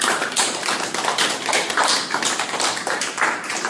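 A small group of people applauding, their separate hand claps heard distinctly in a quick, irregular patter.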